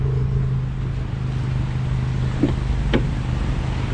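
Dacia Duster's engine idling with a steady low hum, and two sharp clicks about two and a half and three seconds in as the rear door handle and latch are opened.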